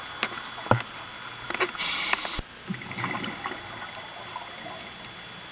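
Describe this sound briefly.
Scuba diver breathing through a regulator underwater.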